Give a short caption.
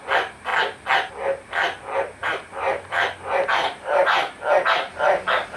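White's tree frog (Australian green tree frog) calling.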